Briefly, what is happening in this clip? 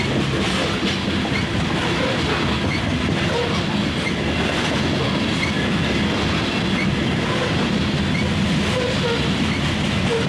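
Freight train of covered hopper cars rolling past close by: a steady rolling noise with the clickety-clack of wheels over the rail joints and occasional brief squeaks.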